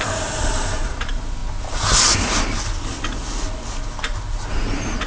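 Pencil drawing along a steel ruler on paper: faint scratching strokes, one short stroke about two seconds in, with a few light ticks as the pencil and ruler are set down and moved.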